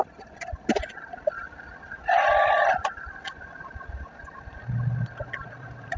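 Hand work on vinyl wrap film at a truck's inner door panel: scattered light taps and crinkles, and a short noisy burst about two seconds in.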